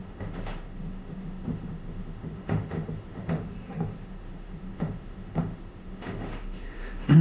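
Dry-erase marker writing on a whiteboard: a string of short scratching strokes, with a brief high squeak about halfway through. A short, louder sound comes near the end.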